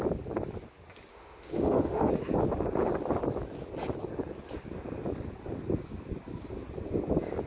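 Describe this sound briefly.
Wind buffeting the phone's microphone in uneven gusts.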